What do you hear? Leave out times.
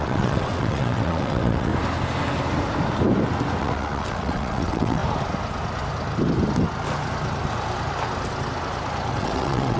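Suzuki Carry kei truck's 550 cc three-cylinder engine idling steadily.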